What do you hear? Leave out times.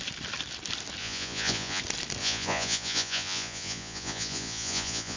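Small fire of dry wood shavings and thin twigs crackling as it catches, with irregular sharp pops and snaps scattered through it.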